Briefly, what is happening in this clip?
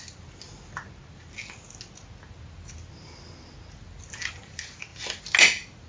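Handling noise from a partly dismantled 1995 Celma electric drill: scattered light taps and clicks.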